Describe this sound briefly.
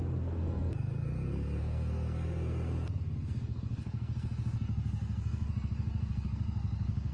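A three-wheeled motorcycle's engine running as it rolls slowly up.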